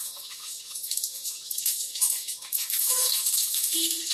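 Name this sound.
frying oil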